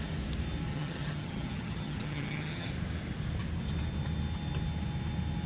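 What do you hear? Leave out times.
Steady low rumble and hiss of a Boeing 787-8 Dreamliner's passenger cabin.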